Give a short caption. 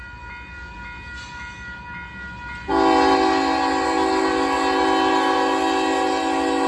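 Union Pacific GE Evolution-series locomotive air horn sounding the grade-crossing signal.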